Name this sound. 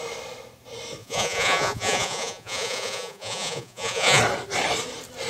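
breathing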